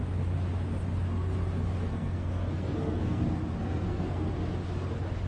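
Passenger ferry under way: its engine gives a steady low drone, with a broad rushing noise of water and wind over it.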